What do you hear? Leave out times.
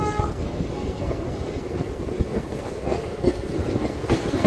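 Wind and wheel-on-rail noise from the open doorway of a moving passenger train at speed.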